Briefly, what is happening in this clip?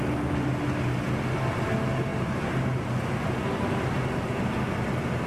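Deutz-Fahr TopLiner combine harvester running steadily under load as it cuts wheat: a continuous engine sound with a low, even hum and machinery noise.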